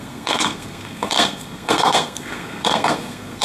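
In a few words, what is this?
screwdriver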